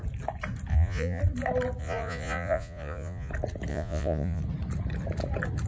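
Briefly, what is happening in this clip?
A Cane Corso and a cat eating wet food from a stainless steel bowl: wet chewing and smacking with frequent small clicks and a couple of low knocks.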